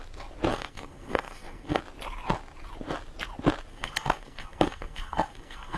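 Mouthfuls of shaved ice being chewed close to the microphone: a steady run of crisp crunches, about two a second.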